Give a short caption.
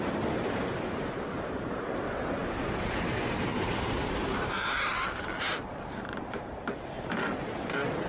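Wind rushing over the microphone, a steady noise.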